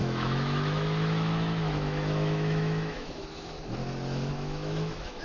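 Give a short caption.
A Corvette's 6.2-litre V8 pulling hard under acceleration, heard from inside the cabin.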